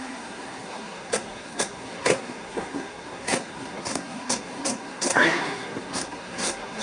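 Fabric scissors snipping through cotton fabric, a run of faint, irregular snips about two a second.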